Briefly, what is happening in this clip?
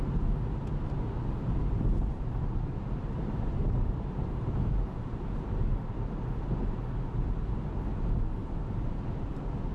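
BMW 318i (G20) driving at cruising speed: steady road and tyre noise over a low rumble from its four-cylinder turbo petrol engine.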